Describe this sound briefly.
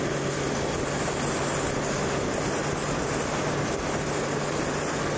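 1999 Yamaha YZF600R's inline-four engine holding a steady note at highway cruising speed, with wind rushing over the microphone.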